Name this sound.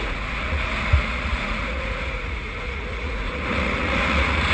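wind noise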